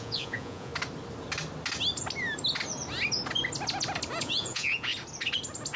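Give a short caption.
Wild songbirds chirping and calling.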